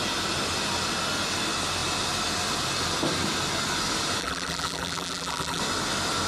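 Steady background hiss, with one light tap a little over three seconds in as the sneaker is handled.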